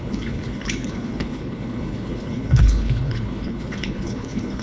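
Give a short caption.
Close-miked eating: wet chewing and mouth sounds as tortilla chips are dipped in queso and eaten.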